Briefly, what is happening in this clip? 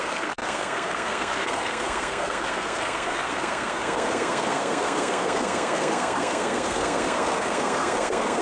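Shallow river rushing and splashing over rocks in a steady noise.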